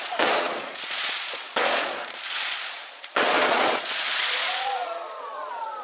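Underwater goldfish fireworks (suichū kingyo hanabi) going off on the water's surface. Three loud hissing bursts start suddenly about a second and a half apart, and the last one is the longest.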